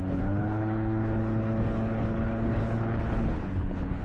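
Yamaha maxi-scooter engine running at motorway speed, a steady drone whose pitch rises a little about half a second in and then holds.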